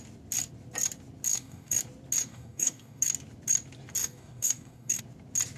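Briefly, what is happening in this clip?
Ratchet wrench being worked back and forth on a bolt at the car's front suspension.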